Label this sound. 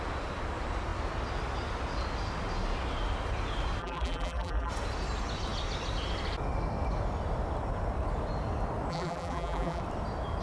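birds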